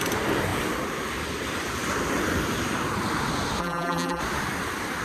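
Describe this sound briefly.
Small surf washing up the sand with wind buffeting the microphone, a steady rushing noise that swells and eases gently.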